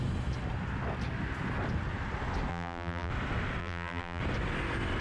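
Steady wind noise on the microphone of a camera riding along on a moving road bike, mixed with road and passing car traffic noise.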